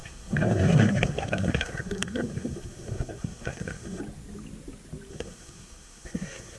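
Water sloshing and gurgling against an underwater camera during a snorkel swim, with a loud rushing whoosh about half a second in, then softer bubbling that trails off.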